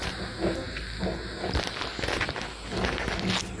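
Footsteps on a boardwalk, a scatter of soft taps and scuffs.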